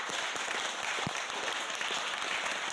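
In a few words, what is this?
applause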